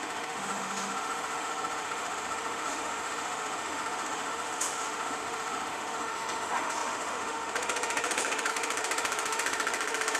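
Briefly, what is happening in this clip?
Film projector running, a steady fast mechanical clatter with a constant whine.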